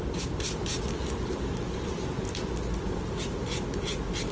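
Paintbrush bristles stroking paint onto a wooden letter: a series of faint, short, irregular brush strokes, more frequent near the start and again toward the end.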